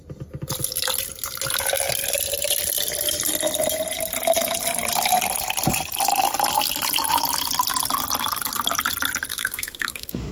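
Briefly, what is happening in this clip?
Water poured from a jug into a stainless-steel pot.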